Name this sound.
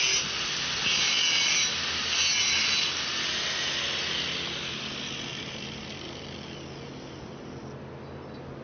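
angle grinder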